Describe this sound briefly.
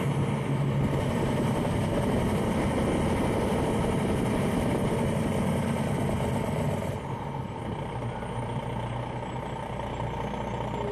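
2001 MCI D4000 coach bus, heard from inside, with its Detroit Diesel Series 60 inline-six diesel running.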